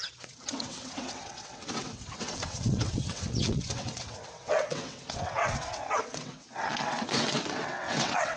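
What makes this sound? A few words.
dog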